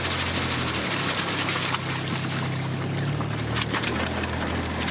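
Engine of an amphibious Sherp all-terrain vehicle running steadily while afloat during a water crossing, with water and wind noise. The engine note shifts about half a second in and again past the middle.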